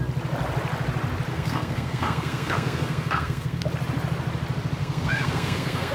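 A small engine running steadily with a fast, even throb, over small waves washing on the shore.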